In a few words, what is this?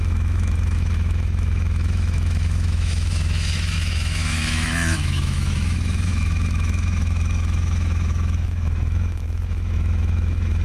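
dirt bike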